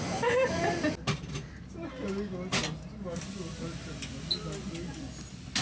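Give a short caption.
Passenger train running on the rails, heard from inside the carriage: steady running noise with scattered clacks of the wheels over rail joints.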